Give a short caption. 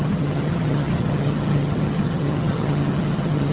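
Steady, unchanging machinery noise with a strong low hum, with no distinct knocks or changes: conveyors and a forklift running in a produce packing shed.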